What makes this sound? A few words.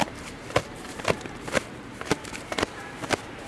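footsteps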